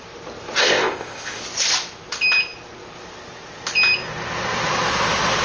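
WEN 3410 air filtration unit beeping three times as it takes commands from its remote. After the second beep its fan starts and spins up to a steady rush of air. Two short rustles come before the first beep.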